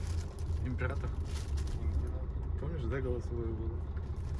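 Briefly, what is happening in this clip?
Low, steady engine and road rumble inside the cab of a Mercedes-Benz Axor truck on the move, with indistinct voices over it at times.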